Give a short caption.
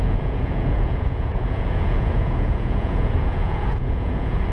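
Naturally aspirated 1986 Porsche 944's 2.5-litre four-cylinder engine running hard at track speed, heard from inside the cabin over road and wind noise. The engine note holds steady for stretches and changes pitch with throttle and gears.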